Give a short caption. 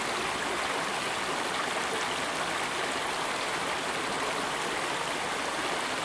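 River water rushing over rocks and small waterfalls, a steady, even rush that does not change.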